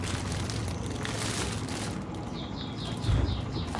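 Plastic wrapping around a laptop charger crinkling as it is handled, then a soft thump as it is set down. Over this, about halfway through, a bird gives a rapid run of short high chirps, about five a second.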